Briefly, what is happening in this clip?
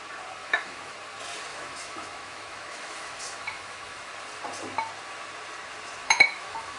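Spice paste sizzling steadily in oil and ghee in an aluminium kadai, with a few spatula scrapes and taps.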